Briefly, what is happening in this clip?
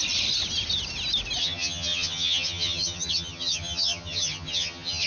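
Blackbird nestlings begging, a dense, unbroken chorus of rapid high squeaky calls while the adult stands at the nest.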